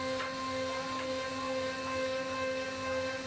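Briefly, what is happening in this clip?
CNC router spindle running at a steady high whine as its bit carves a wooden door panel, with a rasping cutting noise and scattered light ticks.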